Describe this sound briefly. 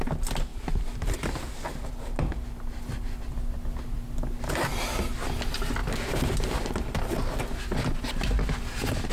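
Car interior trim being worked into place by hand: a carpet-backed plastic rear side panel and the seat bolster knocked and shifted, giving irregular knocks, thunks and rustling.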